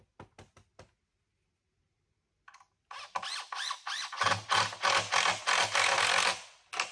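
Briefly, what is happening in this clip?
Light knocks and clicks in small groups.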